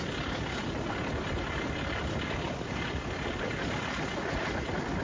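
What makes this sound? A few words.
diesel locomotive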